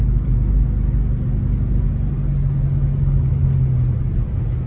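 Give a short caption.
Steady low rumble of a car's engine and tyres, heard from inside the cabin while driving slowly on wet pavement.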